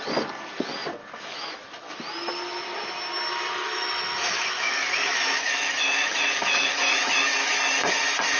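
Power drill triggered briefly a few times, each a short rising and falling whine, then spinning up about two and a half seconds in and running steadily. The whine fills out and grows louder as the bit bores into a wooden deck board around a screw.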